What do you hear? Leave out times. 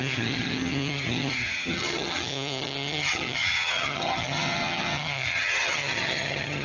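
Two-stroke chainsaw engine starting up and revving up and down over and over.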